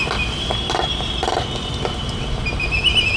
United States Minor Outlying Islands - laysan albatross dancing ...
Sand Island ... Midway Atoll ... laysan albatross dancing ... Sony ECM 959 one point stereo mic to Sony Minidisk ... background noise ...
25 December 1997, 10:30